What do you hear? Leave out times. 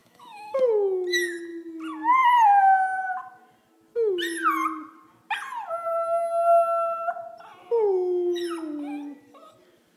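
An 11-week-old Pembroke Welsh Corgi puppy howling back at a person who howls and whines at her. A string of drawn-out howls, each sliding down in pitch, some lower and some higher, with short gaps between them.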